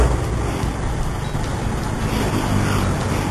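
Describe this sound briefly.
Road noise from riding a motor scooter: a steady engine drone and low wind rumble on the microphone, with oncoming vehicles rushing past.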